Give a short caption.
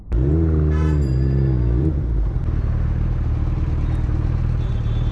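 Suzuki Hayabusa's inline-four engine heard from the rider's seat in traffic: a muffled low rumble.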